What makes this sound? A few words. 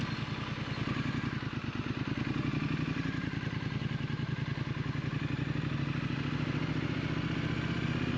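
motorcycle engine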